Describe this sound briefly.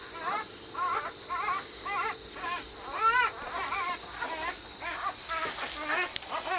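Newborn Siberian husky puppy squeaking.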